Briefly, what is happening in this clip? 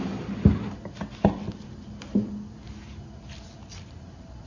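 Cast-iron bench vise parts being handled and taken apart: scattered knocks, clinks and clunks of metal against metal and against a wooden workbench. The knocks come in two busy stretches with a quieter pause between.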